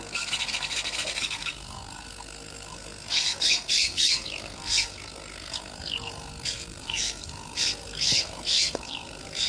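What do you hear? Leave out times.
Wild birds chirping and calling, several at once.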